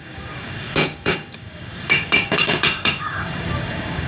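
An oil seal being hammered into an aluminium motorcycle crankcase with a metal drift: two heavy knocks about a second in, then a quick run of lighter, ringing metallic taps as the seal is driven home.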